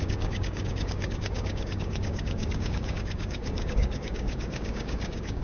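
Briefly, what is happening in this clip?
Two palms rubbed briskly together in quick, even strokes, a steady dry rasping, to warm the hands by friction.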